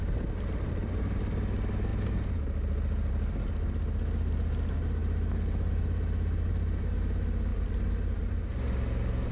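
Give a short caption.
Honda Africa Twin CRF1100L's 1084 cc parallel-twin engine running under way at low town speed.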